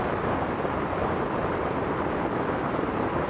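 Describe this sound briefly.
Steady noise of a boat under way on open water, with wind buffeting the microphone.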